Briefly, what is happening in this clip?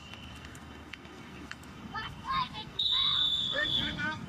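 Two long blasts of a referee's whistle.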